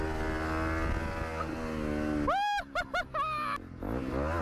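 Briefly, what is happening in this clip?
Single-cylinder dual-sport motorcycle engine running under way, its pitch drifting up and down with the throttle over a steady low rumble.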